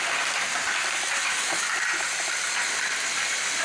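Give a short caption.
LEGO Great Ball Contraption modules and a motorised Akiyuki Type 2 train running together. Small electric motors and plastic gears whir steadily.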